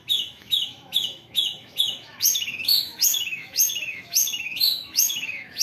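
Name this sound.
shrike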